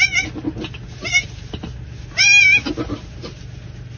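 Newborn goat kid bleating in high-pitched cries, three times: a short one at the start, a faint one after about a second, and a louder, longer one about two and a half seconds in.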